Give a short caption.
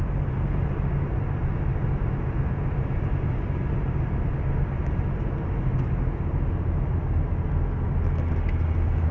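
Inside a truck's cab: the diesel engine drones steadily under engine braking on a long downhill, with tyre and road noise.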